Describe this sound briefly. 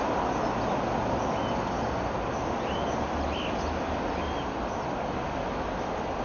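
Steady, distant rumble of a Boeing 737-800's two CFM56 jet engines passing high overhead. A small bird chirps a few times, in two short spells.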